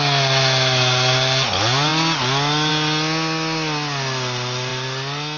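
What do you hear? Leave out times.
Chainsaw engine revving up sharply and running at high speed.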